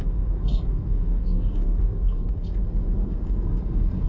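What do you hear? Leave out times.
Road noise of a car being driven, heard inside the cabin: a steady low rumble of engine and tyres.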